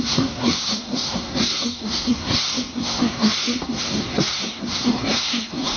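The exhaust of an S&DJR 7F 2-8-0 steam locomotive beating steadily at about two to three chuffs a second under a steady hiss of steam, heard from a carriage along the train.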